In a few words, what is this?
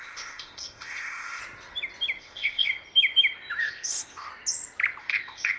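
nightingale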